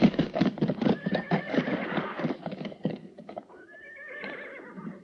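Horses' hooves clattering as a group of horses moves about. One horse gives a long whinny about a second in, and another whinny follows near the four-second mark as the hoofbeats die away.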